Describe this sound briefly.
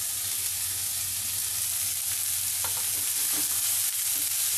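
Shredded vegetables sizzling as they fry in hot oil in a kadai, with a metal spatula scraping and clicking against the pan as they are tossed.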